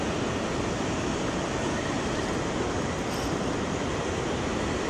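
Steady, even rush of water pouring over a low-head dam spillway and churning through the turbulent river below it.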